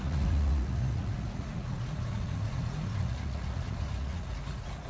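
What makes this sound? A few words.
vehicle engine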